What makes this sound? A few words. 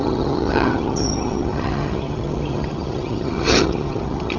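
forest ambience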